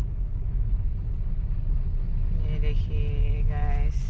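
Steady low rumble of a car, heard inside its cabin while it sits in slow traffic. About two and a half seconds in, a brief pitched sound lasting about a second and a half rises above it.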